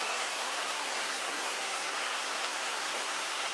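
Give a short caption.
Steady rush of water from a rocky stream and waterfall, an even, unchanging sound of flowing water.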